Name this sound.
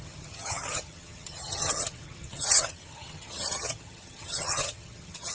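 scraping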